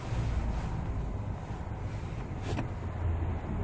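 Ford Explorer's 2.3-litre turbocharged four-cylinder engine and drivetrain heard from inside the cabin as a low, steady rumble while the SUV creeps in slow traffic. Two faint clicks are heard, one near the start and one about two and a half seconds in.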